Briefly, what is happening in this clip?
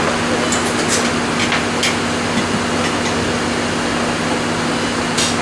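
Steady fan hum and hiss, broken by a few light clicks of small tools handling the chip.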